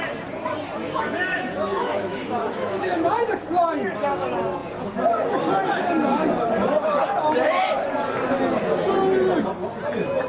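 Several people talking over one another, indistinct chatter with no single clear voice.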